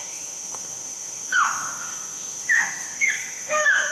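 A pack of rabbit hounds giving mouth on a rabbit's trail: a few short bays, each falling at the end, come in from about one and a half seconds in and crowd together near the end, over a steady high insect drone.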